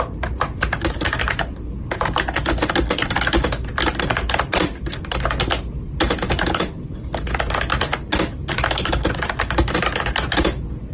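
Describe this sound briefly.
Typing on a pink Ajazz wireless keyboard with round, typewriter-style keycaps.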